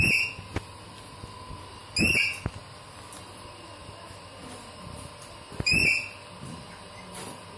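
Alexandrine parakeet giving three short, loud, harsh screeches, the second about two seconds after the first and the third nearly four seconds later, with a couple of faint clicks in between.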